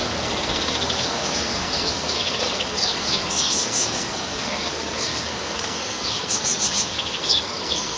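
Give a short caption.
Tits and house sparrows chirping and calling, with many short high chirps and quick trills.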